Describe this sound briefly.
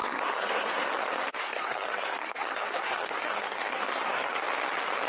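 Steady rain falling, a dense even hiss with a few separate drop ticks here and there.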